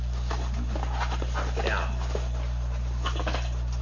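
Cardboard being handled: a small inner box drawn out of a shipping carton, with faint scrapes and light taps, over a steady low hum.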